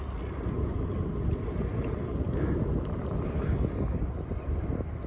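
Wind buffeting the camera microphone and bicycle tyres rolling on asphalt while riding at a steady pace, a continuous rough rumble.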